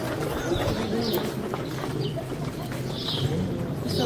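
Birds chirping, short falling chirps about once a second, over a low murmur of voices.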